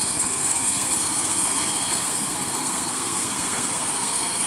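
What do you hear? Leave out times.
Red air-ambulance helicopter running on the ground before lift-off, heard from a distance as a steady, even noise.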